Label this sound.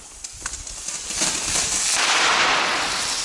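signal flare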